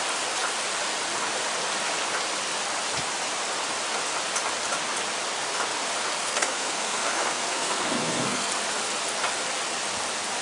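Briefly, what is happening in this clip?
Heavy rain falling steadily, a dense even hiss, with a few brief louder ticks.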